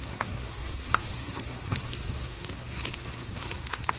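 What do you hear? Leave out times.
Shiba Inu licking, nibbling and sucking on a person's fingers: soft wet mouth clicks and smacks at irregular intervals.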